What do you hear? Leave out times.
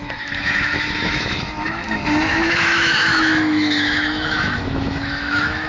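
BMW E36 320i's 2.0-litre straight-six held at high revs while the car drifts, with the rear tyres squealing and screeching as they spin on the tarmac.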